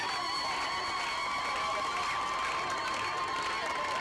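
A woman's long, high-pitched ululation held on one note for about four seconds, ending near the end, over a crowd clapping and cheering.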